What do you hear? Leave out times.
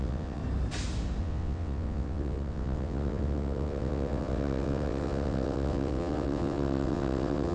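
City street traffic rumbling past.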